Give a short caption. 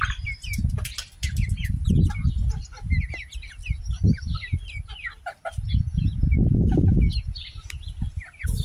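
Chickens foraging, with many short chirping and clucking notes. Repeated low rumbling bursts of noise on the microphone are louder than the birds.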